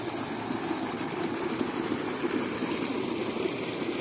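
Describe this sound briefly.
Irrigation water gushing from a pipe into a small outlet tank and rushing steadily along an earthen field channel.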